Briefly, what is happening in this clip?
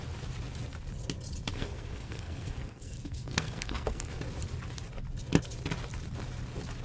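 Reformed gym chalk blocks being crushed and crumbled in bare hands: a continuous dry crunching and crackling of powdery chalk, with frequent sharp snaps as chunks break apart.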